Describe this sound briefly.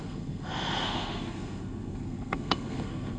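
2002 BMW 525i's inline-six idling with a misfire on cylinders 2 and 4, put down to failing ignition coils.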